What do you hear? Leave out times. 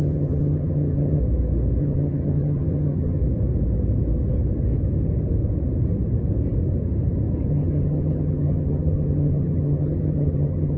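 Jet airliner cabin noise during descent: a loud, steady low rumble and rush of the engines and the airflow past the fuselage, with a faint steady hum.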